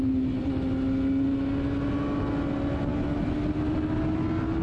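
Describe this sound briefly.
Sport motorcycle engine running hard at high revs, heard from on board the bike with wind and road rush. Its pitch wavers slowly up and down with the throttle.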